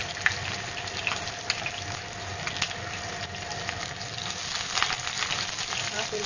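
Sliced onions sizzling and crackling in hot oil in a non-stick wok, stirred with a spatula over the last few seconds.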